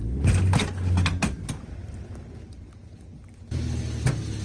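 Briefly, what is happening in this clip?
Evinrude outboard motor running as an aluminium boat is power-loaded onto its trailer.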